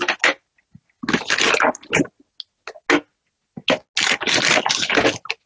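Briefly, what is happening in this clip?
Smooth river stones being picked up and set down on a glass tabletop, clacking against the glass and against each other in quick irregular clusters with short pauses between.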